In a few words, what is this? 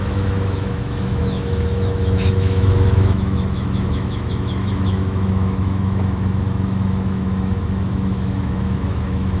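machine hum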